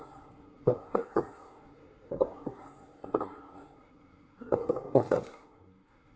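A hand mixing minced meat and flour dough in a metal pot, giving a series of short, irregular knocks against the pot, with a dense cluster of them about four and a half seconds in.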